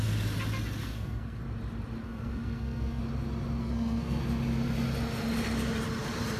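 A small engine runs with a steady drone throughout, its note shifting slightly about two seconds in. Water sloshes and splashes in the first second or so.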